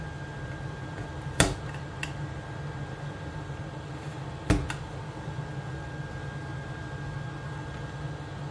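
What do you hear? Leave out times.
Hot-air rework station handpiece blowing steadily, a constant fan hum, while a screwdriver picks softened potting resin out of a plastic speaker housing, giving four sharp clicks spread across the stretch.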